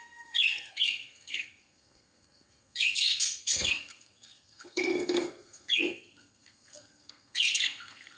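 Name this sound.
budgerigar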